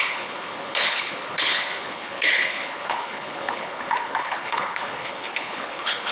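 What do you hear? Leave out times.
Hand work on a 3D printer with a screwdriver.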